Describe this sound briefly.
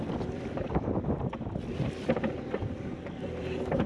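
Hydraulic excavator working a ditch: its diesel engine runs under load while the wide ditching bucket scrapes and scoops wet soil, with repeated clunks and scrapes of steel on earth. Wind buffets the microphone.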